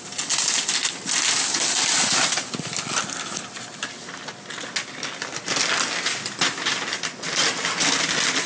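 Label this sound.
paper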